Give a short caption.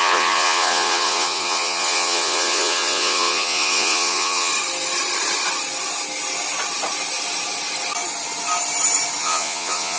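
Bandsaw blade cutting through a thick pine board, a steady saw noise.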